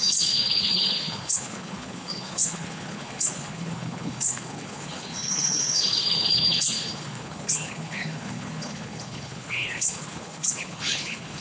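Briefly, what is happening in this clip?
Looped birdsong ambience laid over the pictures.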